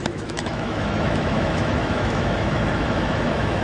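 Steady cabin noise inside a GMC vehicle with its engine running, with a few sharp handling clicks near the start.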